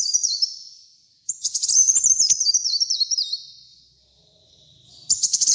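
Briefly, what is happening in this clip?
Male sunbird (kolibri muncang) singing persistently.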